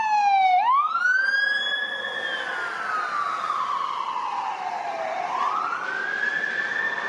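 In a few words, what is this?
ambulance siren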